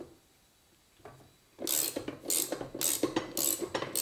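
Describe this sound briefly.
A hand tool turning out the Torx head screws that hold the fence of a DeWalt miter saw: scattered metal clicks.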